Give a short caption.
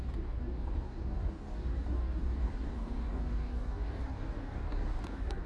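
Lancia Thema 8.32's Ferrari V8 pulling away and accelerating through the gears, heard from inside the cabin. Its pitch rises with each pull and drops at each shift, getting louder over time, over a heavy low road and wind rumble.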